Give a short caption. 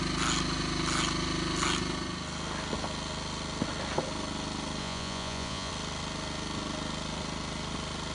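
A screw being driven by hand with a screwdriver through a steel gate hinge into a wooden post.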